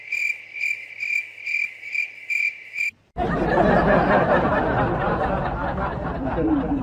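Cricket chirping in an even pulse, about two and a half chirps a second, for about three seconds. After a short break comes a rough, noisy sound that fades out over about five seconds.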